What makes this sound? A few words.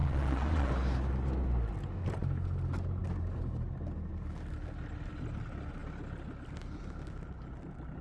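outboard motor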